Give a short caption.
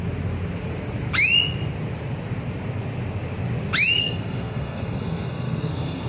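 Female domestic canary calling to a male.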